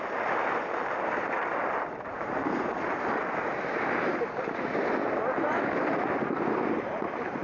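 Skiing down a packed-snow slope: a steady scraping hiss of edges on the snow, mixed with wind rushing over a helmet-mounted camera microphone, and a couple of sharp clicks near the end.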